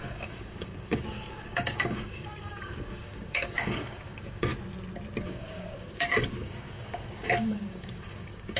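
Metal ladle stirring chicken korma in a metal pressure-cooker pot, scraping and clinking against the sides about once a second. The thick curry sizzles steadily underneath.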